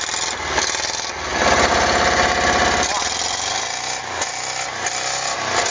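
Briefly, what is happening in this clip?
LuAZ-969 off-roader's air-cooled V4 engine idling steadily just after being started.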